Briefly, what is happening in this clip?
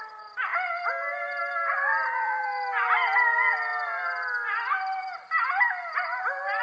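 A chorus of canine howls.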